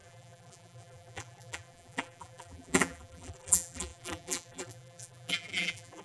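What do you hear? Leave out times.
Irregular small clicks, taps and crackles from hands working on a laptop screen assembly: clear adhesive tape being peeled off the LCD panel's edge and plastic lid parts being handled.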